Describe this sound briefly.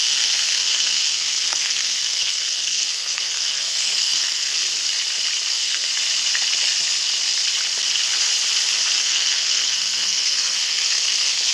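Marinated fish pieces frying in hot oil in a kadai: a steady sizzle.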